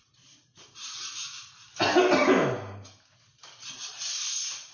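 A man coughs once about two seconds in, between short scraping sounds of a metal flange being slid along a curved metal shower curtain rod.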